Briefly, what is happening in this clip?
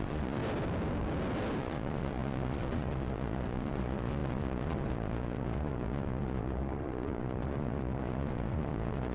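Wind buffeting the microphone on a moving electric scooter: a loud, steady rush with short crackles now and then, and no motor tone standing out above it.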